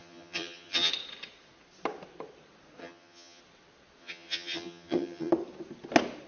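Scattered metallic clicks and clinks of a spark plug socket and the screwdriver used as its tommy bar, handled against a scooter engine. They come at uneven intervals, and the sharpest clink is about two-thirds of the way through.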